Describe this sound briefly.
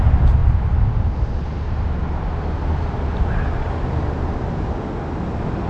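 Steady wind rush and tyre rumble from a bicycle being ridden along a bumpy road, picked up by a handlebar-mounted camera.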